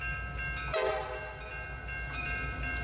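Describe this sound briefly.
Locomotive horn sounding the grade-crossing signal, long, long, short, long.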